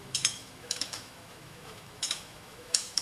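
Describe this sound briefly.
Sharp metallic clicks and clinks of a hand wrench working the clamp bolts on a vertical milling machine's head.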